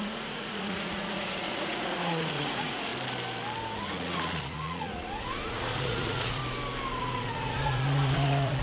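Off-road Jeep engine revving under load on a muddy climb, its pitch rising and falling, dipping sharply about halfway, then holding steadier and growing louder near the end.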